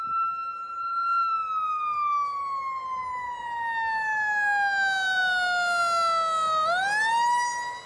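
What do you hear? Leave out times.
Fire tanker's siren approaching and passing.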